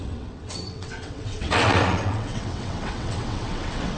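Elevator doors of a KONE-modernized traction elevator sliding open on arrival at a floor: a burst of noise a little under two seconds in that fades over about a second, leaving a low steady hum.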